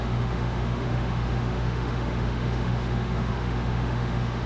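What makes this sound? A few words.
room hum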